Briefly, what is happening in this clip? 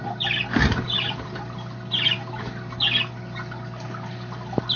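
Ten-day-old budgerigar chicks peeping.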